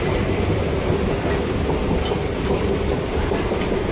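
Steady low mechanical rumble of metro station machinery, with scattered light clicks over it.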